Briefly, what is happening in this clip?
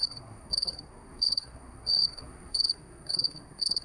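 Crickets chirping.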